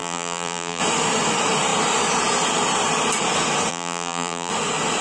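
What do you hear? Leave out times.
Handheld gas torch on a fuel canister, its flame hissing steadily as it heats a copper pipe joint to red heat for brazing.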